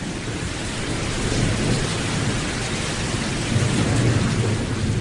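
Steady hiss of heavy rain with low rumbles of thunder, which swell about one and a half seconds in and again about four seconds in.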